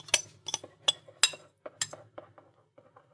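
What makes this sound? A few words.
kitchen utensils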